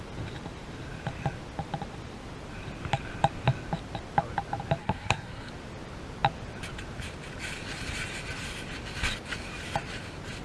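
Light clicks and rubbing from a spinning rod and reel being handled close to the microphone: a quick run of small clicks, then a soft rustle.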